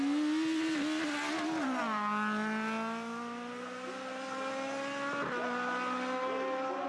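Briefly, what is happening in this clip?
Racing hatchback engines at full throttle on a hill climb, the pitch climbing steadily through each gear and dropping sharply at the upshifts, several times over.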